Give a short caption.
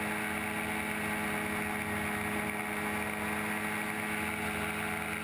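Gyrocopter engine and propeller running steadily in flight, an even drone heard from an open cockpit with a constant rush of wind noise over it.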